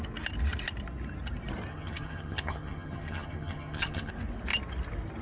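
Metal clicks and rattles of a folding stainless-steel jet-ski sand anchor being collapsed and locked for stowing: five or so sharp clicks, irregularly spaced, over a low steady rumble.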